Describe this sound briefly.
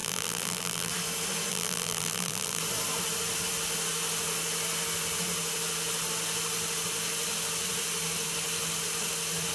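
Tool post grinder with a GMN high-speed spindle running on a lathe, its wheel grinding a W20 holder as the lathe turns it: a steady mechanical hum and whine over an even high hiss.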